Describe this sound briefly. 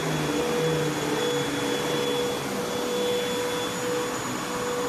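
Upright vacuum cleaner running on carpet as it is pushed back and forth: a steady motor whine over a rushing of air, with a lower hum that rises and falls with the strokes.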